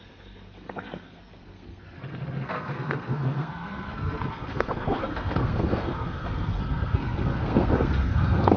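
A 1000-watt, 48-volt electric bicycle with no suspension and a bald tyre getting under way on a bumpy grass path about two and a half seconds in. Its motor hum rises as it speeds up, and the rigid frame rattles and knocks over the bumps.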